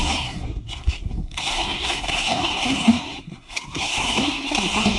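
Powered ice auger drilling a hole through lake ice: a steady motor whine with cutting noise. It cuts out briefly twice, about a second in and again past the middle.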